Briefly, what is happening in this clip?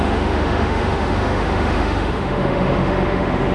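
Heavy diesel engine of a John Deere 9230 four-wheel-drive tractor running steadily under load.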